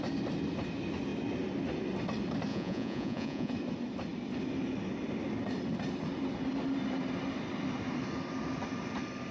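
SNCF Corail passenger coaches rolling past, with a steady rumble and an irregular clickety-clack as the wheels cross rail joints.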